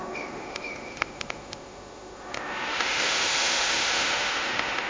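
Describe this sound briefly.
Ocean surf: waves breaking and washing up the sand.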